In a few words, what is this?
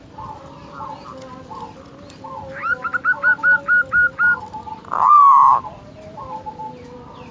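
zebra dove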